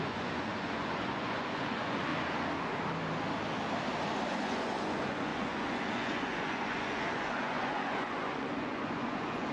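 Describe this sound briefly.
Steady road traffic.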